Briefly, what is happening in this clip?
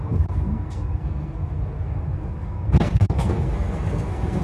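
Steady low hum and rumble inside a Dubai Metro carriage standing at a station.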